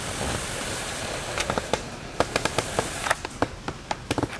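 A run of irregular sharp clicks and light knocks over a steady hiss, from handling a camcorder tripod. The clicks begin about one and a half seconds in and come a dozen or so times before stopping near the end.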